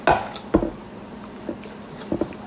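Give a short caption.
Close-up eating sounds: chewing.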